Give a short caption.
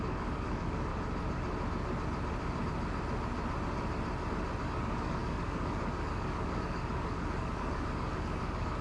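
Farm tractor engine running steadily while hauling a load of chopped corn silage.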